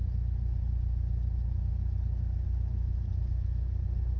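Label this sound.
aircraft engine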